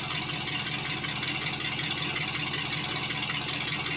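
Wake boat's inboard engine idling steadily just after start-up, drawing antifreeze through its hull water intake from a flush kit as it is winterized.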